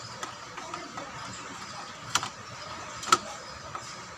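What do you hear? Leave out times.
Hands handling an open amplifier's metal chassis and its parts: faint rustling and handling noise with a few sharp clicks.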